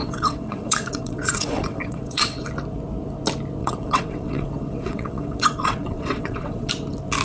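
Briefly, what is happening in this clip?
Close-miked chewing and biting on barbecue chicken wings: many short, wet mouth clicks and smacks scattered throughout.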